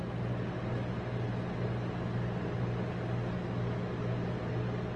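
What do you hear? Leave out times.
Steady low hum of an ice-cream roll machine's refrigerated cold plate, with a metal spatula scraping rolls of frozen ice cream up off the metal plate and a few short clicks of the spatula against it.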